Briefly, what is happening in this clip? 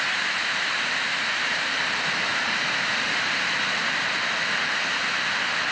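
Ocean surf breaking and washing onto the beach: a steady, continuous rushing hiss of waves.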